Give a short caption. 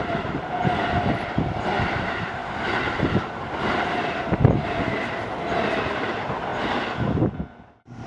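Japanese level-crossing alarm bells ringing in a steady repeating rhythm as a commuter train approaches and passes.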